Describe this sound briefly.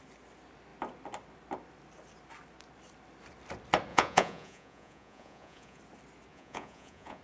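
Plastic push-pin retainers on a car's radiator shroud being pried up and popped out with a metal forked trim tool: scattered sharp clicks and snaps.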